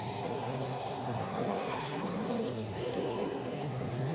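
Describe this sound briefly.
Several demolition derby cars' engines revving hard at once, pitch rising and falling over and over as they rip around the arena.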